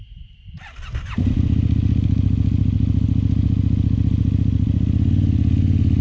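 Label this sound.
motorcycle engine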